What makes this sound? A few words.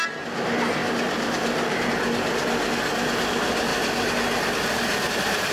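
train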